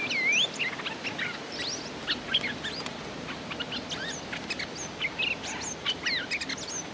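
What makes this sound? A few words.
bulbul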